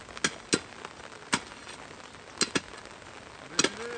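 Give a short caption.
Sharp knocks at uneven intervals, about ten of them, as an iron bar is driven into the wet soil and stones to tamp the earth around the base of a concrete electric pole.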